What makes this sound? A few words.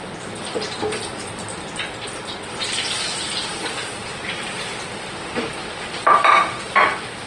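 frying food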